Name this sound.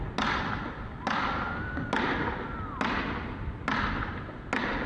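skateboard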